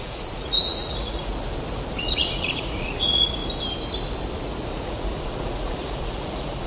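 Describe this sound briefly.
Outdoor ambience: small birds chirping over a steady background hiss and low rumble.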